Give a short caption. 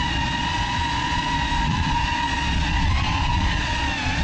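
GEPRC Cinelog 35 cinewhoop's motors and ducted propellers whining steadily, the pitch wavering slightly with throttle.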